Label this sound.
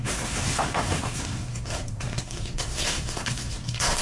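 card pack wrapper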